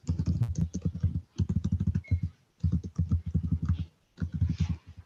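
Computer keyboard typing in four bursts of rapid keystrokes, each about a second long, heard over an open video-call microphone.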